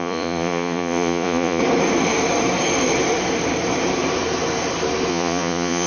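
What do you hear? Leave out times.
Nagoya Municipal Subway Tsurumai Line 3000-series train running through a tunnel, heard from inside the car: steady running noise with a motor hum.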